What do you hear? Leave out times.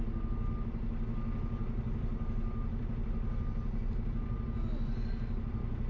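Kenworth T880 dump truck's diesel engine running, heard from inside the cab as a steady low rumble. Over it a high beep repeats at an even pace, like a backup alarm.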